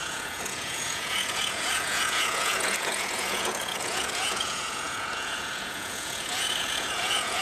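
Tamiya TT-02 four-wheel-drive electric RC car sliding around on asphalt on hard plastic tyres: motor and gear whine rising and falling with the throttle over the scrubbing grind of the tyres. It cuts off abruptly near the end.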